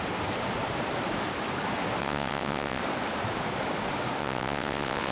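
Steady rushing of flowing water, like a river or stream running close by, an even noise with no breaks.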